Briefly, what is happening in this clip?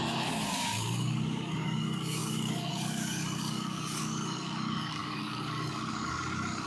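Mahindra Yuvo 575 DI tractor's diesel engine working under load as it hauls a loaded sugarcane trolley, its note wavering up and down.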